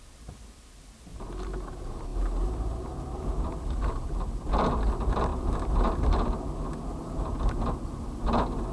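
Vehicle cabin noise: quiet at first, then engine and road rumble rises about one and a half seconds in as the vehicle pulls away from a stop, with several sharp knocks or rattles in the second half.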